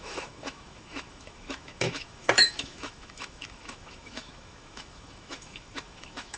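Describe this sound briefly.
A person chewing a mouthful of cabbage and green onion close to the microphone: an irregular run of short, wet crunching clicks.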